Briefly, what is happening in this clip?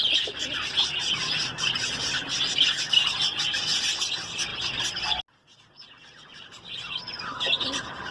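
Dense, continuous chirping of many small birds, with pigeons cooing now and then.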